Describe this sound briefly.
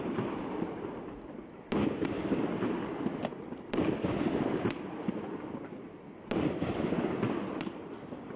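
500-gram 'Last Hoorah' firework cake firing its shots one after another.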